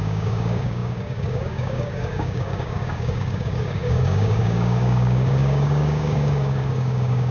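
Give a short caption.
Unlimited super stock pulling tractor's engine running at low speed after its pull.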